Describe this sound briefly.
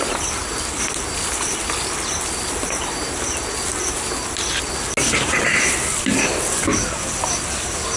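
Insects chirping in a steady, evenly repeating high-pitched pulse, with a few bird chirps.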